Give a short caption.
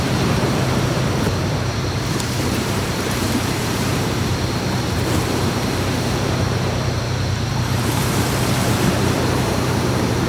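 Sea waves washing onto a beach.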